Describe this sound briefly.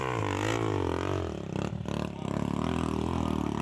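Trail motorcycle (dirt bike) engine revving hard and unevenly as it climbs a rutted dirt track, its pitch rising and falling with the throttle.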